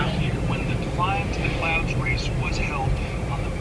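Steady low rumble of a car's engine and tyres, heard inside the cabin while driving.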